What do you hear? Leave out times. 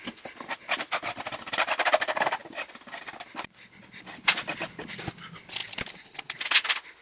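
Metal scraper scraping paint that stripping gel has softened and bubbled off a wooden box lid, in runs of quick raspy strokes with short pauses between them.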